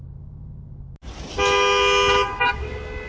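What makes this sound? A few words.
car horn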